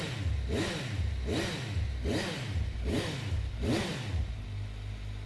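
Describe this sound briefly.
Kawasaki Z1000SX inline-four motorcycle engine idling.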